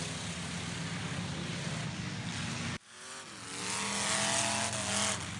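A pack of enduro race cars, battered stock sedans, running loud around the track with their engines droning together. The sound cuts off abruptly about two-thirds of the way through, then swells back as engines rev, their pitch rising and falling.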